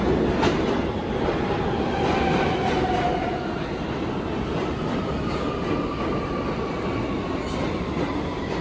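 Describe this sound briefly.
R160B subway train with Siemens propulsion pulling into the station, its wheels rumbling and clicking over the rails. Its motor whine falls slowly in pitch as it slows to a stop.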